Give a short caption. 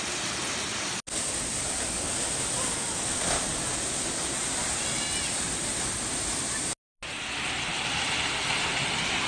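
Waterfall pouring into a plunge pool: a steady, even rush of falling water.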